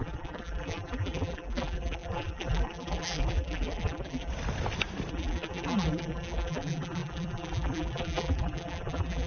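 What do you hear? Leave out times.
Mountain bike riding over dirt and leaf-littered singletrack: tyre noise and frequent clicks and knocks from the bike rattling over rough ground, with wind buffeting the microphone as a steady low rumble.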